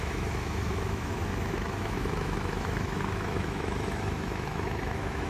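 Air ambulance helicopter running steadily on the ground, a continuous engine and rotor drone with no change in pitch or level.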